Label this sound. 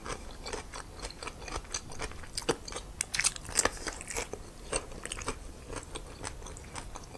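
chewing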